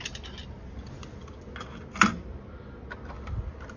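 A cassette being loaded into a Teac V-8030S cassette deck and its door shut: a few light plastic handling clicks, then one sharp click a little over two seconds in as the door latches, and a soft low thump near the end.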